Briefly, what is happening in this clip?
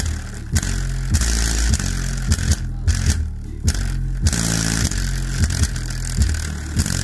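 Subwoofer playing a rap track's deep bass notes, which step up and down in a repeating pattern, with a sheet of paper lying on it buzzing and rattling against the speaker in time with the bass.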